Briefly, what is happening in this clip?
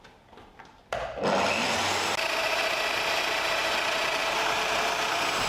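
Metal rail and ruler scraping and clicking as they are set on an oak board.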